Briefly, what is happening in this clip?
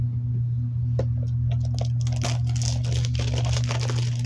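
Plastic shrink wrap crinkling and tearing as it is peeled off a DVD case, in quick irregular crackles. A steady low hum runs underneath.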